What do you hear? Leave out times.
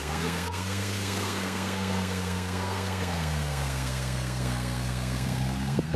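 Off-road 4x4 engines revving up and down under load while driving through deep mud, the pitch rising and falling several times.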